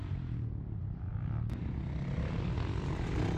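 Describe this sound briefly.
Motocross dirt bikes riding the track, engines revving hard and dropping off over and over as they accelerate, shift and jump.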